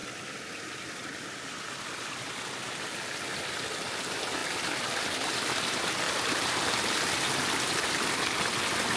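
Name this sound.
stream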